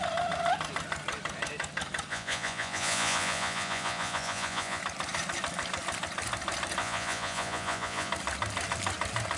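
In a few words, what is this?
tractor engine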